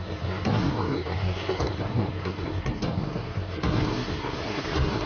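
Fireworks shells bursting: sharp bangs, the loudest about half a second in and again about three and a half seconds in, with smaller pops between, over a steady background rumble.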